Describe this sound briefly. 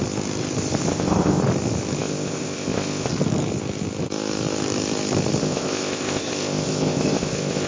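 Gasoline push lawn mower engine running steadily while cutting tall, rough grass, its sound rising and falling as the load changes.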